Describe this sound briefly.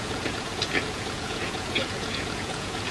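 Close-miked eating of a hotteok (Korean sweet filled pancake) sandwiched with vegan ice cream: bites and moist chewing, with scattered short crunches and mouth clicks over a faint steady background hiss.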